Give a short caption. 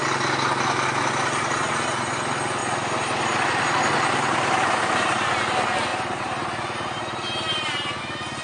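Bus and lorry engines idling in a queue of stopped vehicles: a steady low hum under street noise.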